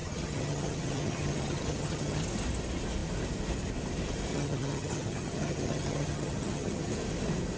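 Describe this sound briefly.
Long train of open-top coal cars rolling past, its steel wheels running on the rails in a steady, even noise.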